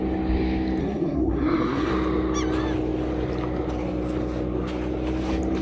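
A steady low motor hum, with a short warbling bird call about two and a half seconds in.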